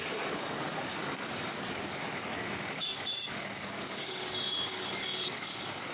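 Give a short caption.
Loud, steady noise of road traffic passing close by. Vehicle horns give high-pitched toots.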